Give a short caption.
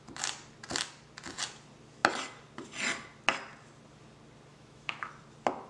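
Small broad-axe-shaped kitchen cleaver chopping vegetables on a wooden cutting board.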